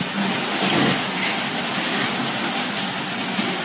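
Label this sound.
kitchen cabinet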